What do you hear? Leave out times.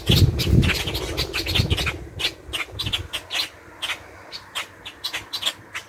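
Birds chirping and calling by a lake.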